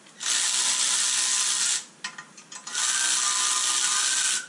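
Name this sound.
power tool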